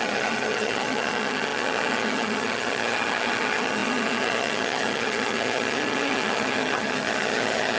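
Van de Graaff generator running: a loud, steady motor-and-belt whir, with a single sharp click about seven seconds in.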